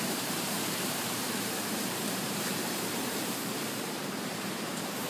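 Steady rush of water pouring along a log flume ride's channel.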